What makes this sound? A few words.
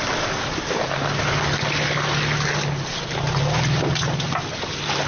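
pickup truck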